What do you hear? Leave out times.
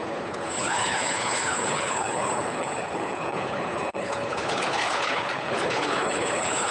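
Body-shop machinery noise from KUKA industrial robot arms on a car assembly line: their drives whine up and down in pitch as the arms move, over a steady factory hum.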